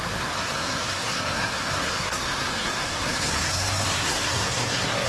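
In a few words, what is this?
car engine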